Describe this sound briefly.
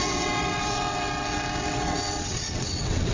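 Norfolk Southern freight train passing, led by SD70ACe 1074: its air horn sounds in long blasts over the diesels' rumble.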